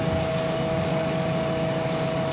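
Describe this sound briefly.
Machinery running steadily: an even drone with a constant high whine, and short bursts of hiss now and then.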